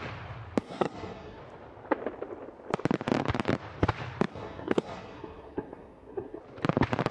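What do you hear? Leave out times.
Aerial fireworks display.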